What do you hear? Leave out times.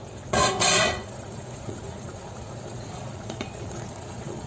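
Tomato and egg curry simmering on a low gas flame in a steel pot: a steady, soft bubbling hiss.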